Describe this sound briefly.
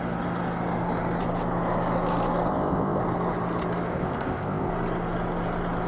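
A motor vehicle running steadily.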